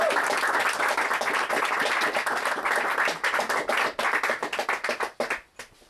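Small audience applauding, dense clapping that thins to a few last claps and stops near the end.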